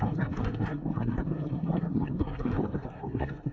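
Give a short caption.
Scuba diver breathing through an open-circuit regulator.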